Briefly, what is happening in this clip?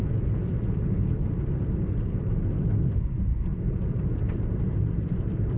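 Steady low rumble of a car driving on a wet road, its engine and tyres heard from inside the cabin.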